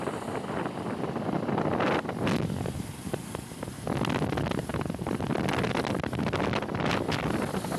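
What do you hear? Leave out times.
Wind buffeting the microphone on a moving motorcycle, over the bike's running and road noise.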